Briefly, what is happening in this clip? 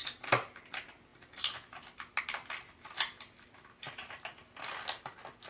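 Irregular small plastic clicks and taps from handling a plastic Shopkins collector case and the little plastic figures in its compartments.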